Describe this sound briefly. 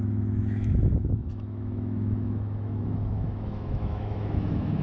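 Freeway traffic, a steady low engine drone from passing vehicles.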